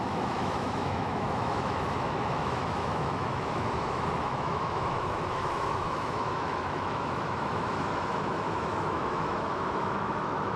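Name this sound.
jet engine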